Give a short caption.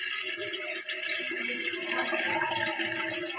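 Tap water running into a non-stick wok in a stainless steel sink.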